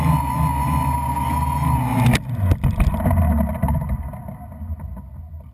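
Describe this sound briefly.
Quadcopter motors and propellers buzzing steadily with a wavering whine, heard from the drone's own camera.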